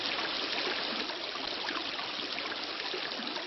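Steady rushing noise like a flowing stream, even throughout.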